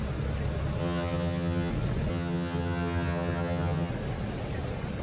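Steady low rumbling background noise that cuts in just after the start, with no distinct animal calls.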